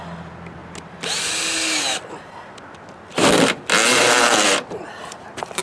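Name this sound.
cordless drill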